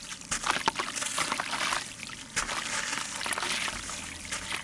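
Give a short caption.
Hand-crumbled sand-cement chunks, with grit and powder trickling and splashing into water in a plastic tub and many small crunching clicks from the crumbling.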